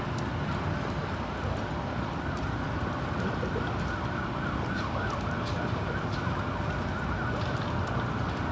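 Steady low rumble of an R32 subway train creeping out of the tunnel toward the station, with a faint warbling high tone wavering through the middle few seconds.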